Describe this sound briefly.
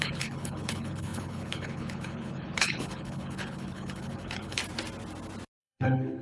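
A toucan's bill tapping and scraping on the front of a computer tower: a few sharp clicks.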